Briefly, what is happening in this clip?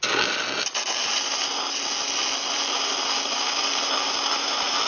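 Stick-welding (SMAW) arc from a 1/8-inch E6010 electrode laying a tack weld on steel pipe.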